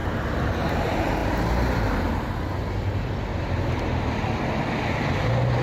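Street traffic: a steady rumble of passing cars and road noise.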